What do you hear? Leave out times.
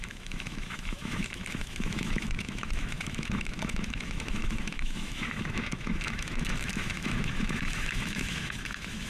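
Downhill mountain bike ridden fast down a rough dirt trail: tyres rumbling on the ground, with frequent sharp clacks and rattles from the bike over bumps.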